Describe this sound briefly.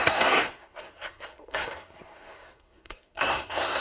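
Cordless drill boring a 2-9/16-inch self-feed wood bit through a pine 2x6.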